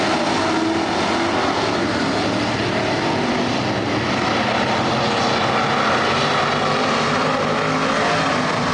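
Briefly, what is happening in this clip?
A field of dirt-track stock cars racing around the oval. It is a loud, continuous blend of several engines under throttle, with pitches wavering as cars pass and the pack moves around the track.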